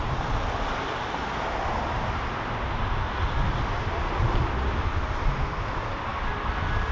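Steady street traffic noise with gusty wind buffeting the microphone.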